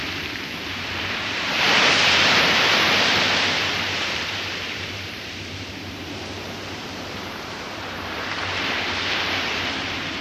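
Surf washing on a sandy beach, with wind on the microphone making a low steady rumble. A wave swells up loudly about two seconds in and another comes in more softly near the end.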